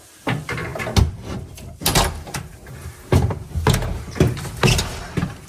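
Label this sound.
footsteps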